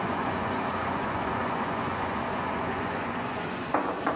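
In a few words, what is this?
glass bottle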